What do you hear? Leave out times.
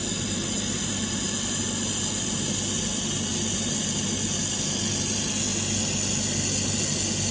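1500 W Raycus handheld fiber laser welder running a weld bead with auto-fed filler wire: a steady high hiss from the welding head.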